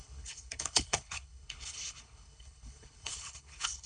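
Tarot cards being handled and laid out: a few sharp taps about a second in, then soft sliding swishes of card on card and cloth, all faint.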